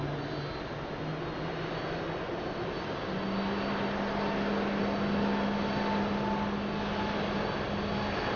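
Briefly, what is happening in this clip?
Airbus A350-900 jet engines at takeoff thrust on the takeoff roll.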